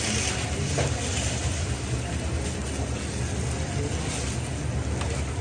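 Food sizzling on a teppanyaki iron griddle with an uneven hiss, over a steady low hum, with a couple of light clicks.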